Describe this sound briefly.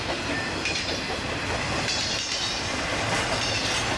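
Double-stack intermodal freight train rolling past: the steady noise of steel wheels on rail, with a clickety-clack of wheels running over rail joints.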